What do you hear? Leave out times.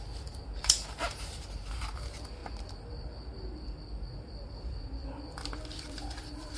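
Paper rustling and pages turning as a CD booklet is handled and leafed through, in clusters of crinkly rustles.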